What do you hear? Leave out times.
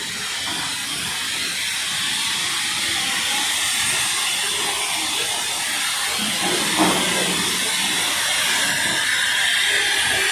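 Darjeeling Himalayan Railway narrow-gauge steam locomotive hissing steam as it slowly approaches, growing louder.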